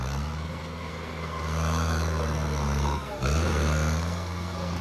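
Kubota M8540 tractor's four-cylinder diesel engine running under load while its front blade pushes dirt.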